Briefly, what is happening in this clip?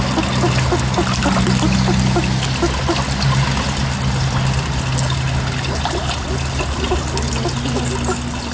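Water trickling and lapping in a duck pond, with small splashes from ducks feeding, over a steady low hum.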